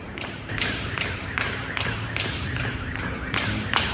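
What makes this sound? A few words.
jump rope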